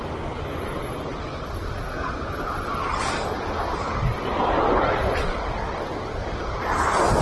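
Strong wind rumbling on the microphone, with a rushing noise that swells up about three times as gusts come through.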